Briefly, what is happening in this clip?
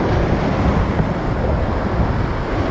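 Grade IV whitewater rapids rushing steadily around a kayak, heard through a helmet-mounted GoPro, with uneven low buffeting from water and spray hitting the camera.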